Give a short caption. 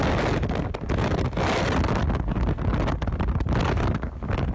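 Wind buffeting the microphone aboard a speedboat running fast, over the rush of water and engine noise.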